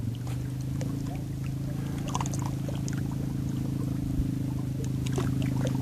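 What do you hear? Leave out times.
A steady low hum runs under small water splashes and light clicks at a rocky lake shore.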